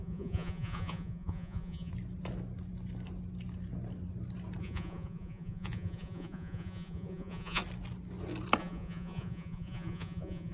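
Plastic wrap being handled and pulled apart, crinkling and tearing in scattered sharp crackles, the loudest about seven and a half and eight and a half seconds in, over a steady low hum.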